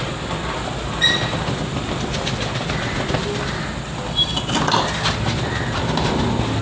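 Belt-driven flour mill running as it grinds raw rice into flour, a steady low drone, with a few short high chirps and clicks over it.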